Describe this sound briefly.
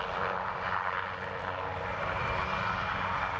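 PZL SW-4 light helicopter in low flight: its single turboshaft engine's whine, with a thin high steady tone, over the steady low thrum of the main and tail rotors.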